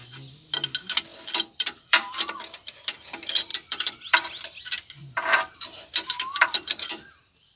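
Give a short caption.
Metal-on-metal clicking and rattling from the gears inside a Massey Ferguson 245 tractor's open transmission housing, as a thin steel rod is worked against the gear teeth and the gears are turned by hand.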